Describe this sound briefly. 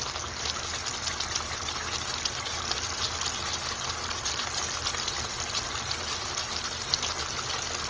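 Fish curry gravy simmering in a nonstick frying pan: a steady bubbling sizzle with a few faint pops.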